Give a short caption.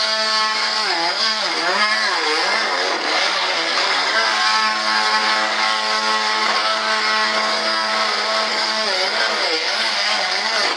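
Handheld electric oscillating saw buzzing steadily as it cuts through a laminated fibreglass part.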